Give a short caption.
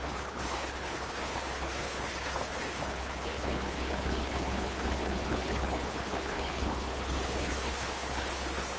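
Motorboat cruising on a lake.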